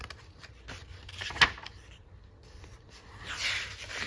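Magazine pages being handled and turned: a sharp paper snap about one and a half seconds in, then a longer rustling swish near the end.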